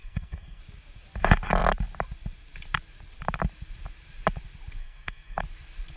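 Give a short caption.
Underwater pool sound heard through a submerged camera.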